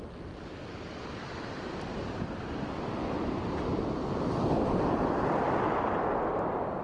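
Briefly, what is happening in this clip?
Waves surging onto a steep storm beach.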